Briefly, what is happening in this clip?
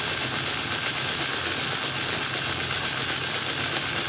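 Small battery-powered electric motor running steadily, turning a model windmill's lantern-wheel gearing and plastic propeller blades, which set up a steady high whirr.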